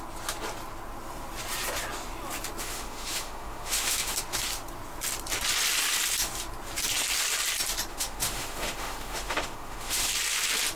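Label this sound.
bubble wrap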